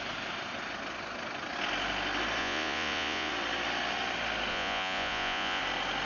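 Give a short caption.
Fire brigade vans and a fire engine driving past one after another, their engines running and swelling louder as each vehicle goes by.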